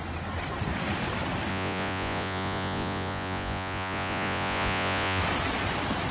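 Ocean surf breaking and washing over the rocks of a breakwater, a steady rushing wash, with wind buffeting the microphone.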